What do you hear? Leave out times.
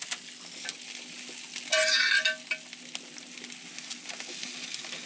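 Tuna sosaties sizzling on a wire grid over hot braai coals as marinade is brushed on, with three short hissing flare-ups over a faint steady sizzle.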